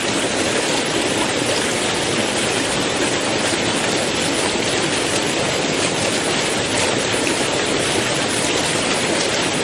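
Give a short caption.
Waterfall spilling into a river with water rushing over shallow rapids: a steady, unbroken rush.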